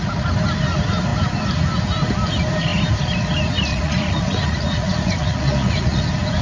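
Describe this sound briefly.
Outdoor rural ambience.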